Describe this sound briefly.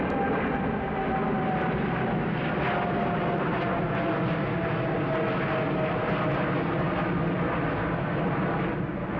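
Air Canada Boeing 787's twin jet engines as the airliner climbs away after takeoff.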